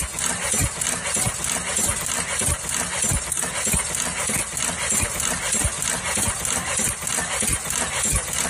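Automatic mask ear-loop welding machine running: a steady rhythmic mechanical clatter, with a sharp knock just under twice a second and quicker light ticks between.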